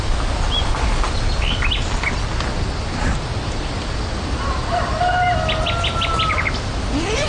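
Wild birds chirping over a steady outdoor background hiss, with a quick run of chirps about six seconds in. Near the end a rooster crows once, rising and then falling in pitch.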